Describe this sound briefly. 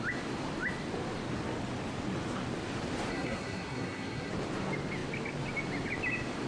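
Outdoor ambience with small birds chirping in several short runs of sharp calls over a steady hiss.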